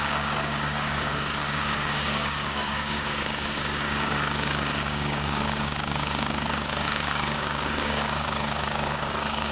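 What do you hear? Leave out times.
Eurocopter EC 145 helicopter, its twin turbine engines and rotor running under power as it lifts off and hovers, with a steady high turbine whine over the rotor noise.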